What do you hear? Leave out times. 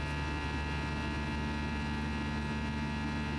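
Airbus A321 jet engines during the climb after takeoff, heard inside the cabin over the wing: a loud, steady drone with several steady whining tones above it.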